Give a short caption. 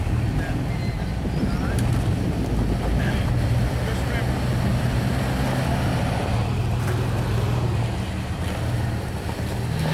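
Off-road Jeep engines running and pulling on a snowy trail climb, the sound changing abruptly several times.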